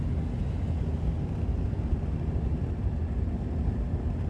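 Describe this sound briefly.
Car driving at a steady speed: a continuous low rumble of engine and tyres on the road, with a faint steady hum.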